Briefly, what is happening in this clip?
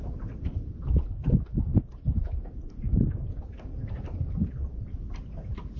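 Wind rumbling on the microphone aboard a bass boat, with water lapping at the hull and scattered knocks on the deck.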